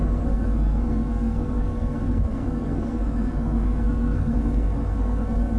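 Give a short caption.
Steady background hum with a low rumble and several faint steady tones, unchanging throughout: equipment or room noise picked up by the microphone.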